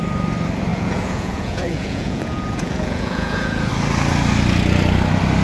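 Road traffic: vehicle engines, a truck among them, with a low rumble that grows louder over the last couple of seconds as they come closer. Three short high beeps sound in the first half.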